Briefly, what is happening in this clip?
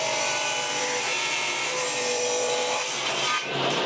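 Table saw ripping 2x boards lengthwise.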